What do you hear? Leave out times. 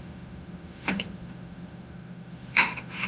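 Steel ladle clinking and scraping against a stainless steel pan as thick kadhi is stirred: a few scattered knocks.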